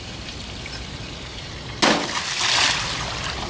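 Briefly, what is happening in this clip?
A Panasonic DVD player thrown into a swimming pool.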